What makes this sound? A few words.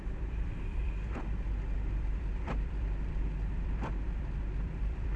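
car interior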